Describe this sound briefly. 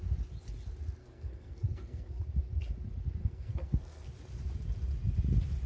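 Wind buffeting the microphone.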